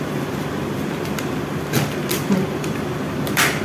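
Steady low room hum with a few scattered light clicks and taps from a puppy moving about on a hard tiled floor. The loudest is a short scrape near the end.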